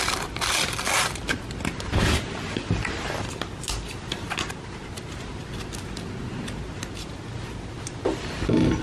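Handling of a thin card rolling tip: crisp paper rustles and small sharp clicks as a filter tip is torn from a RAW tips booklet and folded into a crutch, busiest in the first half, then quieter, with a brief louder rustle near the end.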